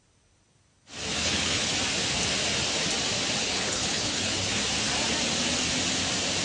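Steady rushing of floodwater pouring out through open dam spillway gates, starting suddenly about a second in and fading near the end.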